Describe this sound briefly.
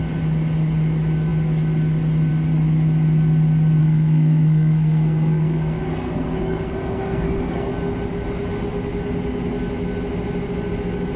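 Jet airliner's engines heard from inside the cabin as the plane taxis, a steady hum.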